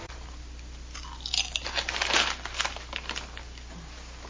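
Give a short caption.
Potato chips crunched and chewed, with a chip bag crinkling as a hand reaches into it, in irregular clusters of short crackles.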